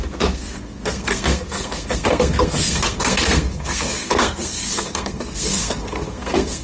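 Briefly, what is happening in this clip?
Plastic rear cover of an HP TouchSmart 320 all-in-one PC pressed down hard by hand, its clips snapping into place in a string of irregular clicks and knocks.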